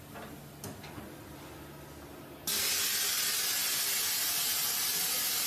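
Vacuum-forming machine releasing a loud, steady hiss of rushing air that starts suddenly about two and a half seconds in and cuts off just before the end, as the heated ABS sheet is pulled down over the mould into a liner. A small click comes about half a second in.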